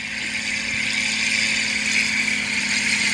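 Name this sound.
engine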